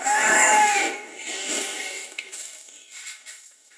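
Sheep bleating: one loud, long bleat lasting about a second near the start, then fainter bleats. These are hungry ewes calling for their feed. A feed sack rustles under the bleating.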